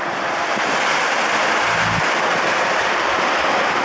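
Surf breaking and washing up a sandy beach, swelling about one and a half seconds in, with a brief low gust of wind on the microphone.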